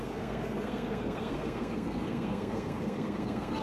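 Steady background noise with a low hum and no distinct event.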